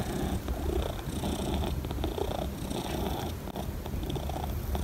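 Long-haired domestic cat purring steadily.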